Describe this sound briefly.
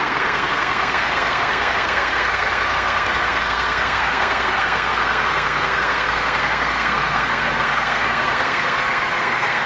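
A faint whine.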